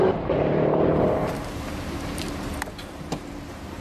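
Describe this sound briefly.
Koenigsegg Agera RS's twin-turbo V8 accelerating hard.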